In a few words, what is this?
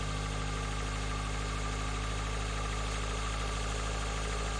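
truck engine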